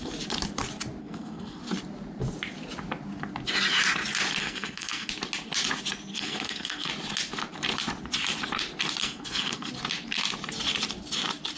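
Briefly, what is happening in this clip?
Paper rustling and crinkling as folded paper instruction leaflets are unfolded and a small printed booklet's pages are leafed through by hand.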